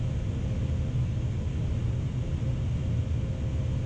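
Steady flight-deck noise of an Airbus A320 on final approach: a constant low rumble with a faint steady hum above it.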